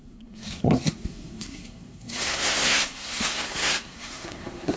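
Tissue paper rustling and crinkling for a second or two as it is pulled out of a gift bag. A single knock comes about half a second in, and a few light handling clicks near the end.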